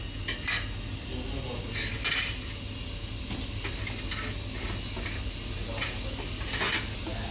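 Metal kitchen utensils clinking against plates and a metal serving tray while cake slices are served. A few sharp clinks come about half a second in, around two seconds in, and near the end, over a steady low hum.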